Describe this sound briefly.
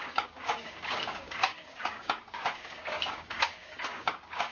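Wooden handloom weaving a woollen shawl.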